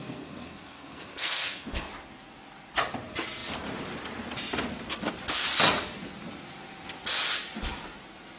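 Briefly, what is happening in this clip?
Six-cavity automatic PET bottle stretch blow molding machine running.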